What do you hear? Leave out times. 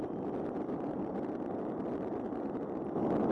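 Steady rushing wind and tyre noise from electric unicycles riding fast over a gravel trail, with no motor whine standing out.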